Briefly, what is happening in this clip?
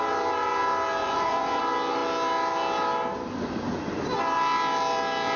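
Lead Norfolk Southern SD40-2 diesel locomotive's air horn blowing long blasts.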